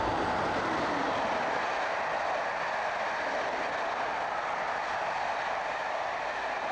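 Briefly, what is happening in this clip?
British Rail AC electric locomotive and its train of coaches passing close at speed.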